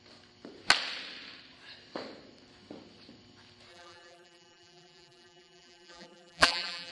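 Baseball bat striking a ball twice, about five and a half seconds apart, each a sharp crack that rings briefly in the cage. Each crack is followed a second or so later by softer knocks as the ball lands. A faint steady hum runs underneath.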